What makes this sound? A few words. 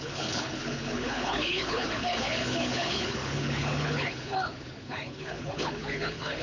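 chatter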